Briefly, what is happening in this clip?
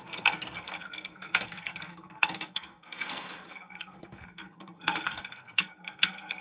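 Marbles rolling down wavy grooved wooden chutes.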